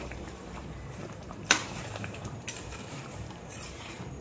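A ladle stirring thick potato curry in a stainless steel kadai: soft stirring noise, one sharp clink of metal on the pan about two seconds in, and a few lighter taps after it.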